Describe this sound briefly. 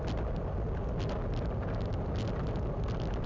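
Heavy wind buffeting on a camera microphone moving with a bunch of racing bicycles at speed. Frequent sharp clicks and rattles run all through it.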